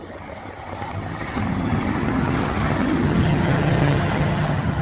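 Surf on a sandy beach: foam washing up and a wave breaking close in, growing louder and swelling into a heavy low rumble about three and a half seconds in, with wind buffeting the microphone.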